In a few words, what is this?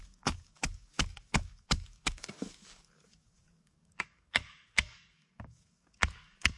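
wood chopping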